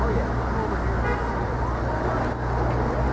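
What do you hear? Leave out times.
Busy city street traffic: a steady wash of cars and buses passing.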